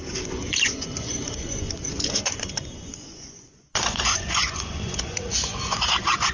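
Caged lovebirds chirping and chattering, mixed with scratchy clicks and scrapes. The sound fades away a little past halfway and comes back abruptly, busier, with quick high chirps and scratching.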